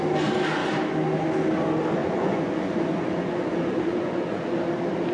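London Underground track recording train of 1960 Stock motor cars and a 1973 Stock trailer running away into the tunnel: a loud, steady rumble of wheels on rails with a whine of several held tones. A brief hiss comes about half a second in.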